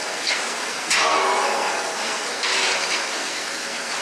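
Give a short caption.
Steel inserted-tooth saw bits, shanks and a wrench clinking and clanking against a large circular sawmill blade as its teeth are changed. A few of the knocks set the saw plate ringing briefly.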